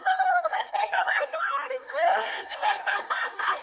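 High-pitched excited laughter: quick runs of short rising-and-falling squeals, several a second, with brief breaks for breath.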